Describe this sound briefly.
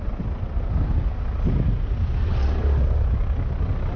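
Strong wind buffeting the microphone: a loud, steady low rumble with a few faint knocks here and there.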